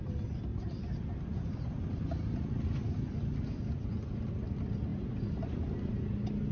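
Steady low rumble of roadside traffic.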